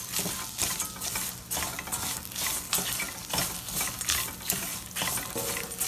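A spatula stirring fried bitter gourd slices in a stainless steel pan, with repeated scrapes and clicks against the metal over a steady sizzle.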